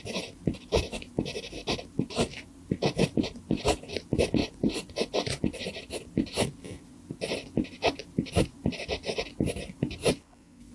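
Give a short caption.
Pentel PG5 0.5 mm mechanical pencil with an mpingo wood barrel writing on lined paper: the lead scratches in quick, irregular runs of short strokes.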